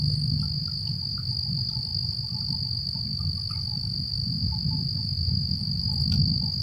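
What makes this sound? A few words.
cricket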